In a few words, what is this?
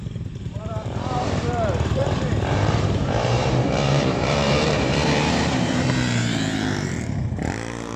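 motorcycle engine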